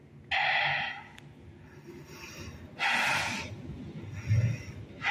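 A person breathing heavily close to the microphone: three loud, breathy puffs about two and a half seconds apart, over the faint low hum of the elevator car travelling up.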